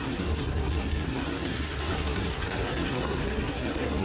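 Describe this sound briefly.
An engine running steadily, with people talking nearby.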